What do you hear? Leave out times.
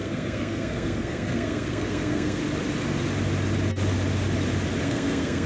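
Class 09 diesel shunter's engine running as the locomotive approaches, a low hum growing steadily louder as it nears.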